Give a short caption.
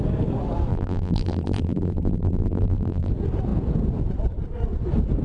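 Wind buffeting a body-worn camera's microphone, a steady low rumble, with faint voices in the background.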